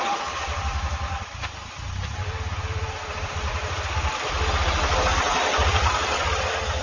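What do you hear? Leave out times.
Tractor engine running while the machine is worked.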